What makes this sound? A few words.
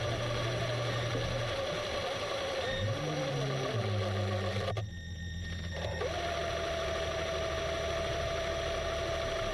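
electric motor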